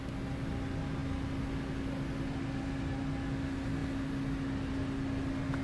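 AMEGA M-3 16mm magnetic film recorder running: a steady motor hum with one clear tone over a low rumble.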